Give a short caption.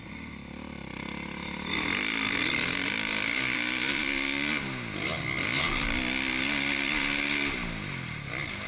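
Suzuki RM-Z450 four-stroke single-cylinder motocross engine revving hard and shifting up, its pitch climbing again and again between spells of backing off, with wind rushing over the helmet camera.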